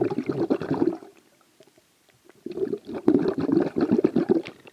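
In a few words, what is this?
underwater breathing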